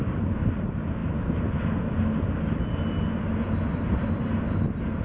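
Steady low rumble of the pushing tug's diesel engine driving a large barge at slow speed.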